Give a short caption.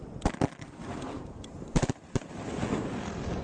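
Consumer fireworks going off.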